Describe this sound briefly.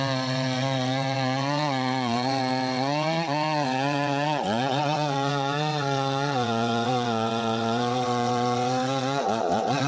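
Two-stroke chainsaw running at high revs while cutting into the base of a large tree trunk, its note wavering with the load.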